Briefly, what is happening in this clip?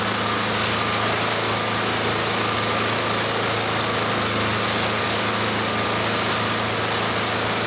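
Esteban 9-in-1 multi-purpose chopper-shredder running steadily with a constant hum, shredding green plant material fed into its hopper.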